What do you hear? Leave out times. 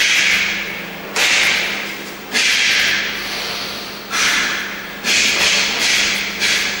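Karate kata: about nine sharp bursts with the strikes and blocks, the karateka's cotton gi snapping and his breath forced out hard. Each burst cuts in suddenly and fades.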